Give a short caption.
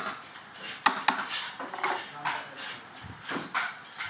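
Wooden mallet striking a carving chisel into solid akash moni (acacia) wood.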